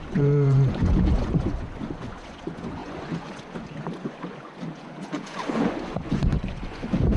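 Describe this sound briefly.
Creek water rushing over small rapids around a kayak being paddled upstream, with paddle splashes and wind buffeting the microphone.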